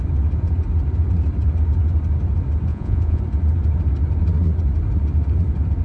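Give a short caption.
A car driving along a gravel road, heard from inside the cabin: a steady, loud, low rumble of engine and tyres on gravel.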